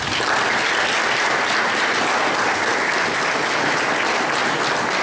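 Audience applauding: a steady clatter of many hands clapping that starts suddenly and keeps up without a break.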